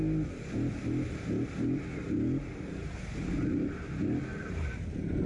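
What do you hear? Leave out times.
Polaris Sportsman 1000XP ATV engine revving up and down again and again under load as it churns through deep mud and water.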